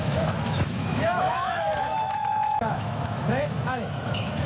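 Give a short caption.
Fencers' shoes squeaking and stamping on the piste during foil bouts, in short bursts of quick gliding squeaks with sharp footfalls, over the voices and murmur of a large competition hall.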